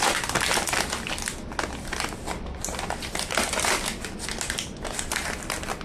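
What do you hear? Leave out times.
Plastic biscuit wrapper crinkling and crackling as hands squeeze, twist and open a packet of Parle Hide & Seek chocolate chip cookies.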